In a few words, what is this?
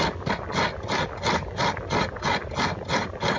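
coconut scraper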